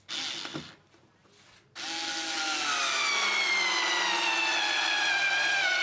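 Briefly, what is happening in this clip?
Bosch IXO IV 3.6 V cordless screwdriver running.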